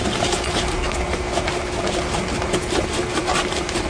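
Dry pancake mix being poured from a cardboard box into a glass bowl: a faint patter of scattered small ticks and crackles, over a faint steady hum.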